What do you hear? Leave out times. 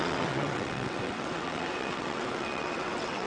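Steady mechanical hum and rumble of vehicles, with an EMU1200 electric multiple unit standing nearby.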